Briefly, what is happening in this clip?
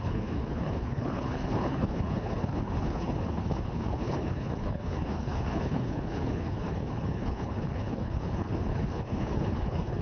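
Honda CB300 single-cylinder motorcycle engine pulling away.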